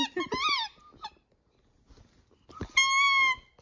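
Squeaker inside a plush Halloween bat dog toy squeaked by a terrier mix biting it: several short squeaks in the first second, then one long, steady squeak about three seconds in.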